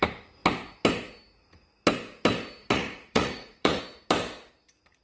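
A claw hammer strikes a steel priming rod standing in a .500 S&W Magnum case, pressing a primer into its pocket. There are about ten sharp taps, each ringing briefly: four quick ones, a pause of about a second, then six more at about two a second.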